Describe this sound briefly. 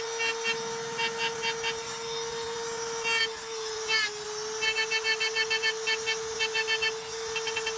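Hand-held electric rotary engraving tool running with a steady high whine as its bit cuts lines into dark stone.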